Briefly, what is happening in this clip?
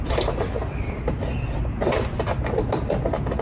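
Scattered light clicks and knocks of a planked wall sign being pressed and shifted on plastic siding hooks against vinyl siding.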